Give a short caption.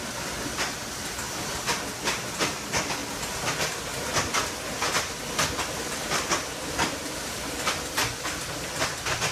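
Automated coded-wire fish-tagging machine running.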